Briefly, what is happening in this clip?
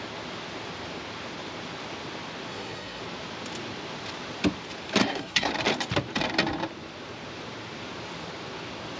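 Steady rush of river water, with bursts of clattering and knocking from gear being handled in a boat.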